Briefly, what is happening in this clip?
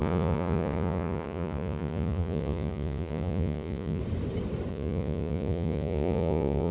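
Ocean surf breaking on a sandy beach.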